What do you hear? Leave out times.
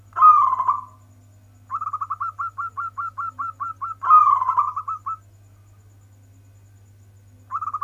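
Zebra dove (local Indonesian perkutut) singing: phrases of fast, evenly spaced cooing notes broken by short pauses, each with one or two louder accented coos.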